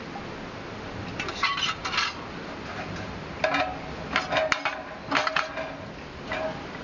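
Metal clinks and short ringing knocks in several small groups from about one and a half seconds in, as a wire-mesh heater top is set onto a portable pressure stove.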